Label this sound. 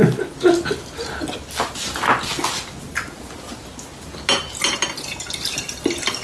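wine pouring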